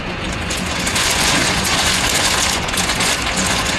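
Clear plastic poly bag crinkling and rustling irregularly as hands grip and turn a bagged jersey, fairly faint.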